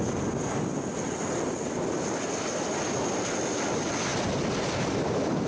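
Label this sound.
turboprop aircraft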